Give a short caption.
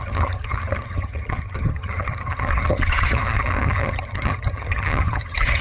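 Water rushing and splashing over a surfboard's nose and a board-mounted action camera in its waterproof housing, over a constant low rumble of wind and water on the housing.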